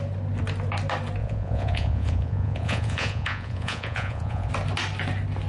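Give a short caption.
Handling noise: a plastic bag crinkling and chopsticks clicking as ground fish paste is scraped out of the bag into a plastic mixing bowl, in short irregular bursts.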